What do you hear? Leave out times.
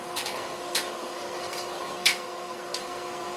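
Steel bars clanking now and then as they are handled, over a steady machine hum.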